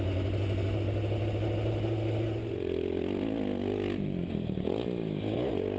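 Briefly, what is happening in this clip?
Dirt bike engine under way: it runs at a steady pitch.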